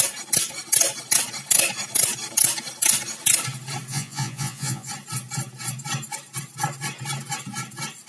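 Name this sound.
ratchet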